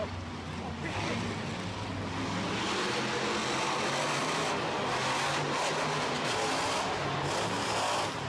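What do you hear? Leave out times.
Monster truck engines, supercharged big-block V8s, running loud and revving up and down as the trucks drive and jump.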